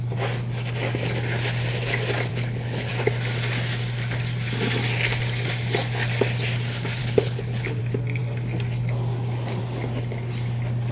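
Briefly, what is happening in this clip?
Close-miked eating sounds: biting into and chewing a sausage, egg and cheese English muffin.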